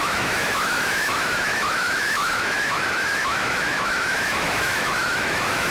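Shortwave radio receiver playing a weak Shortwave Radiogram signal carrying an MFSK image transmission: a warbling tone that sweeps upward again and again, about twice a second, over a steady hiss of static.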